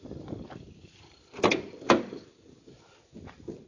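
Rear cargo door of a Mercedes-Benz Sprinter van being unlatched and swung open: some handling noise, then two sharp clunks of the latch and door about a second and a half and two seconds in, with a few lighter clicks near the end.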